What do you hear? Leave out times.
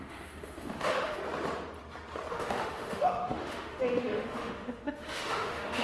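A pug rummaging with her nose in an open suitcase while searching for a hidden scent, with short noisy bursts of sniffing and handling. People talk quietly in the background.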